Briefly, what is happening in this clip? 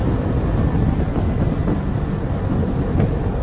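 Honda CB125R's single-cylinder engine running through its stock exhaust at road speed, with wind rush on the microphone.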